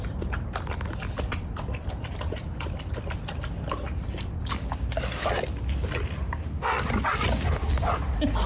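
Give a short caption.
Bouvier puppy making short happy vocal noises while running zoomies.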